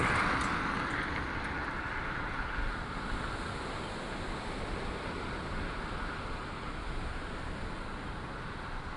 南迴公路, Duoliang, Taimali Township - Morning on the coast
Beside the road, Traffic sound, early morning, Chicken roar, birds sound, Sound of the waves
Binaural recordings, Sony PCM D100+ Soundman OKM II